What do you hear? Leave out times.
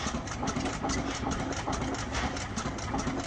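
Fairbanks Morse Model Z hit-and-miss engine running steadily, with a rapid rhythmic clatter of its valve gear and exhaust.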